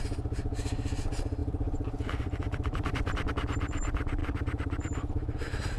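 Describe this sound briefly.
Yamaha R15 V3's single-cylinder engine, fitted with an aftermarket Akrapovic exhaust, running steadily at low revs as the bike rolls along.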